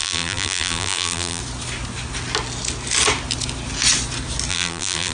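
Small purple-handled scissors snipping through paper in short, irregular cuts, each a quick crisp click.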